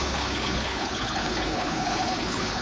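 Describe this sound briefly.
XCMG LW300KN wheel loader's diesel engine running under load, its pitch rising and falling again and again as the machine works.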